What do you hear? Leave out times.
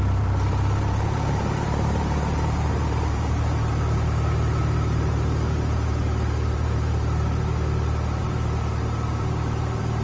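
Cessna 170A's six-cylinder Continental engine and propeller running at full takeoff power, heard from inside the cockpit: a loud, steady drone through the takeoff roll and lift-off.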